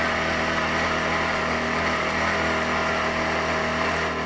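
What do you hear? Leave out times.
Taotao 150cc ATV's single-cylinder engine running under throttle.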